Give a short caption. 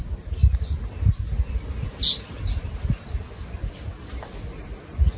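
Outdoor field ambience: wind buffeting the microphone in irregular low rumbles, over a steady high insect drone.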